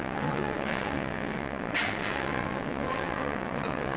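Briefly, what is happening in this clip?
Factory chain conveyor with large spoked gear wheels running, a steady dense clatter and rattle with frequent sharp knocks.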